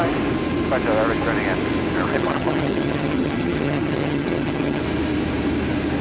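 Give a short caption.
Steady cabin noise of a Boeing 757-300 airliner on final approach, heard inside the cabin over the wing: jet engine hum and airflow.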